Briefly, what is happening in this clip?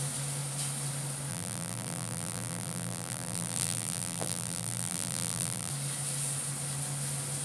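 Shrimp sizzling in a hot steel wok as it is stirred with a spatula, with a few knocks of the spatula on the wok.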